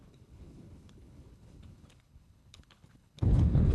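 Wind rumbling on the microphone outdoors, with scattered light clicks. About three seconds in, the rumble suddenly becomes much louder, as heavier wind buffets the microphone.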